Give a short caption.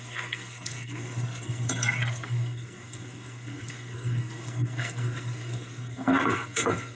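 Spoonfuls of spiced plantain mixture going into hot frying oil in a pan, sizzling in surges that die back between additions.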